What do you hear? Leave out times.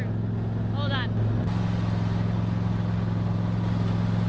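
Engine of a small farm tractor running steadily as it drives along.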